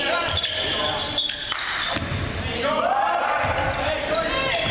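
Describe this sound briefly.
Basketball game in an echoing gym: ball bouncing, sneakers on the hardwood and players shouting.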